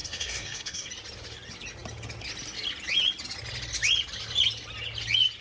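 Budgerigars calling: scattered short chirps and rising squawks, the clearest ones in the second half, over a low steady hum.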